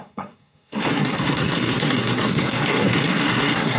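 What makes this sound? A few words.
drill press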